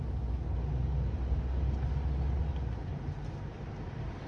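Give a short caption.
Car's engine and tyre noise heard from inside the cabin while driving.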